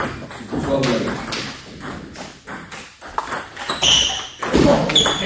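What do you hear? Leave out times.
Table tennis ball clicking off paddles and the table in quick back-and-forth rallies, sharp pinging taps at irregular intervals with short pauses between points.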